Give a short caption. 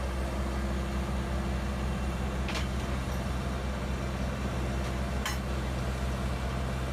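Engine-driven alfalfa silage baling and wrapping machine running steadily: a deep, even engine drone with machinery hum.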